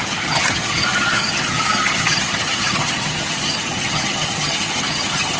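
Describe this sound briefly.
Oracle cards being handled and shuffled from one to the next, with a couple of short clicks as cards are moved.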